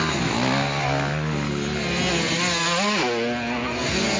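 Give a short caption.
Motocross motorcycle engines revving, more than one bike at once, the pitch climbing and dropping as the throttle is worked and gears change.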